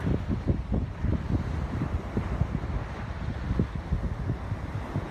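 Wind blowing across the microphone in uneven gusts, a low rumble.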